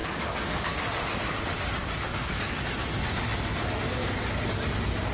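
Steam tank locomotive pulling away with a train of passenger coaches: a quick, even beat of exhaust chuffs over steam hiss, then a low rumble of the coaches rolling over the rails that grows from a little past halfway.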